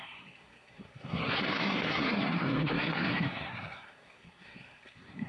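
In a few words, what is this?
ocean waves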